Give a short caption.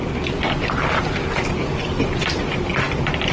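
Two people chewing and tearing apart rotisserie chicken by hand, with scattered short, sharp mouth smacks and clicks over a steady low background hum.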